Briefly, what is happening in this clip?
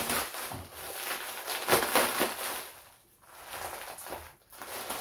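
Bubble wrap and plastic shrink wrap crinkling and rustling as they are pulled off by hand, coming in uneven spurts with a couple of brief pauses.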